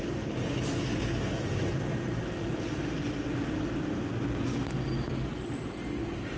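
Steady low machine hum, with two short clicks about five seconds in.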